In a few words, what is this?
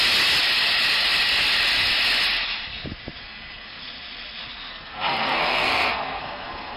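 steam locomotive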